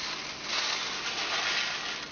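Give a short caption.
Caustic soda granules shaken from a plastic bottle, rattling steadily onto the bottom of a plastic tub in uneven pours.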